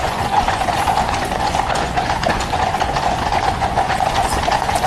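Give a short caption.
Hooves of two shod horses walking on the road, clip-clopping in an irregular, overlapping rhythm: a Household Cavalry grey and a police horse.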